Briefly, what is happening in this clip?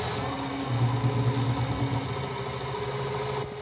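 Metal lathe turning a small metal brake drum while an insert cutting tool machines its inner face: a steady machine hum with a high, steady cutting squeal.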